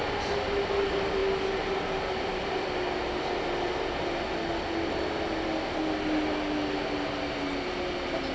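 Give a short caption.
JR 211 series electric train running, with a single whine that falls slowly and steadily in pitch while the overall sound eases down as the train slows.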